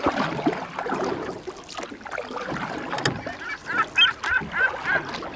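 Geese honking: a flock of overlapping calls, then a run of loud, evenly spaced honks over the last couple of seconds. One sharp click about halfway through.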